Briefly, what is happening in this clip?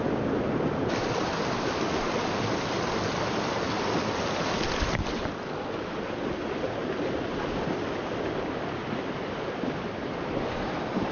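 A small mountain stream running fast with snowmelt, a steady rush of water.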